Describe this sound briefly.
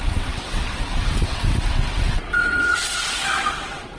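Wind rumbling over a moving camera's microphone while cycling in city traffic.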